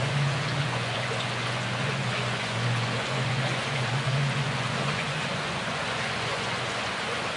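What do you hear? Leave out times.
Shallow water lapping and rippling over a pebble shore, a steady wash of water sound.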